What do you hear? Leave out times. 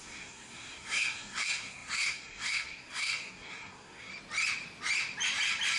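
Amazon parrot squawking.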